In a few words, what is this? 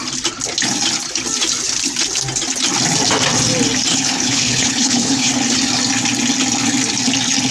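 hand pump water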